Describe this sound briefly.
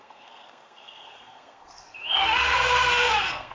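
Elephant vocalising.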